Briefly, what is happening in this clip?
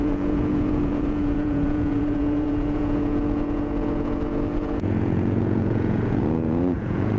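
Triumph Daytona sportbike engine heard from the saddle while riding.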